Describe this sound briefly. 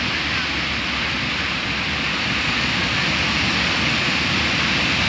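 Small waves breaking and washing up on a sandy beach.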